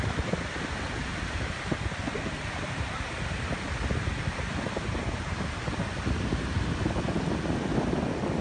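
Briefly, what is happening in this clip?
OEMCOOL evaporative air cooler's fan blowing hard through the front grille: a steady rush of air with wind buffeting the microphone.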